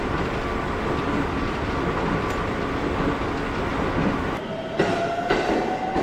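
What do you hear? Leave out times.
Electric train running at speed, heard from inside the passenger cabin: a steady rumble and rail noise.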